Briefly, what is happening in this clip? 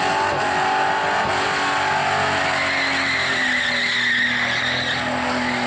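Holden VN Commodore's engine held at high revs through a burnout, its rear tyres spinning and squealing on the track.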